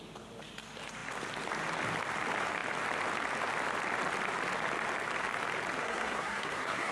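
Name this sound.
applause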